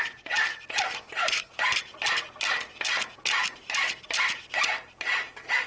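Hand file rasping across a steel filing-vise jaw to cut a bevel on its edge, in quick, even strokes about two a second.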